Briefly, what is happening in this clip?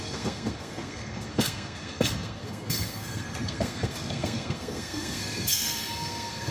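Passenger express train rolling into a station.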